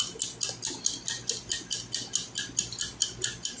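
Wind-up mechanical kitchen timer, just set for 20 minutes, ticking steadily at about five ticks a second as it counts down.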